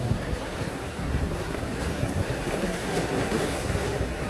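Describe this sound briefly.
Sea waves washing and splashing against the concrete tetrapods of a breakwater, with wind buffeting the microphone in uneven low gusts.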